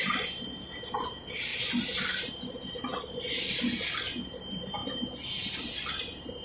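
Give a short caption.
Automatic paper food-box forming machines running.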